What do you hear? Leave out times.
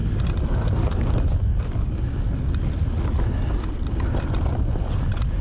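Mountain bike riding fast down a dirt and gravel trail: wind buffeting the microphone and tyres rumbling over the ground, with frequent sharp clicks and rattles from the bike over bumps.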